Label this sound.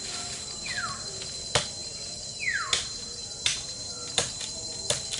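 digging tool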